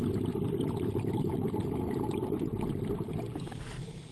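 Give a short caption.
Scuba diver breathing through a regulator underwater: long bursts of exhaled bubbles crackling past the microphone alternate with quieter inhalations that carry a faint high hiss, about three breaths in all.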